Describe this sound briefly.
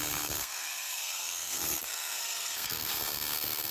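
Bosch GBH 220 rotary hammer: the motor whines steadily while drilling into a wooden post.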